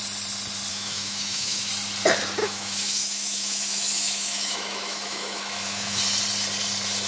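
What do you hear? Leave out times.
High-pressure water jet from a pressure-washer hose spraying the metal engine and iron cage wheels of a walk-behind tractor: a steady hiss of spray, with a steady low hum underneath.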